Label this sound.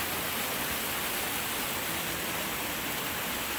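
stream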